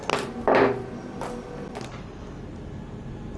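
Hand snips cutting a thin aluminium strip: a few sharp metallic snaps in the first half, the loudest about half a second in.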